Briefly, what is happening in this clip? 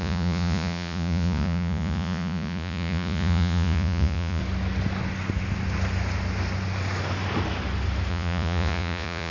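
Sea waves washing and splashing against a stone sea wall, with wind buffeting the microphone and a steady low engine hum, likely from a boat.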